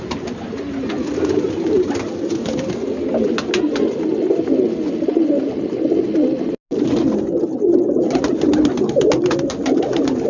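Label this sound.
pigeon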